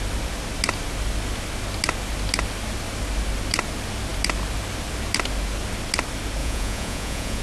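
Computer mouse button clicking seven times at an uneven pace, single sharp clicks, over a faint low hum.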